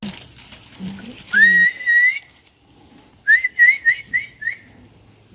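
A person whistling: a long whistle that rises and then holds, then a quick run of about five short rising whistles, then another long whistle near the end.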